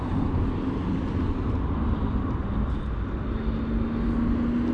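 Outdoor background rush with a distant engine's steady low hum, which grows clearer toward the end.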